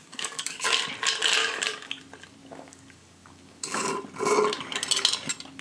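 Ice and glass clinking: ice cubes rattling in a glass mason jar as it is handled and picked up, in two spells of clatter with a quieter gap between.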